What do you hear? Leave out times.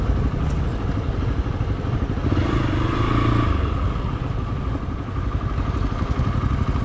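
Motorcycle engine running steadily at low speed while the bike is ridden slowly over rough rock, heard close up from the rider's seat.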